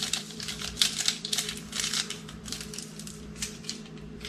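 Paper sweetener packets crinkling and rustling as they are torn open and emptied into a bowl, a dense run of small irregular ticks and taps, over a steady low hum.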